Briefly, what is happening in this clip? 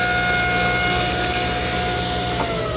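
Table saw running through a rip cut on a thin board, with a steady whine.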